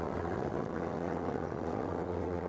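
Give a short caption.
Diesel engine of a small icebreaking tug running steadily as it works through broken river ice.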